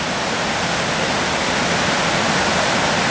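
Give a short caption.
Whitewater rapids rushing steadily.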